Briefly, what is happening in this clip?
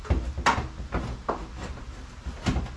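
A plastic DeWalt battery charger knocking and clacking against its mounting screws and the plywood wall as it is slid into its keyhole slots and tested for a firm seat. A string of sharp knocks.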